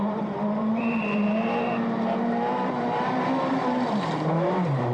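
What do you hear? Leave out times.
Skoda Felicia Kit Car rally engine revving hard at close range, its pitch climbing and falling again and again as the driver works up and down the gears and lifts for corners. Tyres hiss and spray on the wet road through parts of it.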